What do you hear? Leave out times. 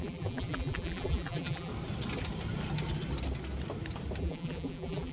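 Toyota Kijang heard from inside the cabin, its engine running steadily as it drives along a rough dirt track, with tyre noise and small rattles throughout.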